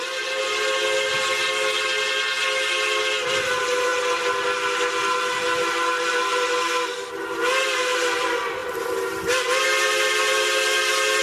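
Steam locomotive whistle blowing one long, steady chord over a hiss of steam, fading in at the start and dipping briefly in pitch twice a little over halfway through.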